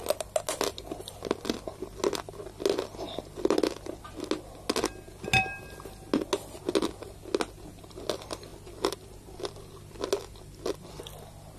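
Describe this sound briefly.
Crisp crunching bites and chewing of a piece of white chalk spread with Turkestan clay paste, close to the mouth.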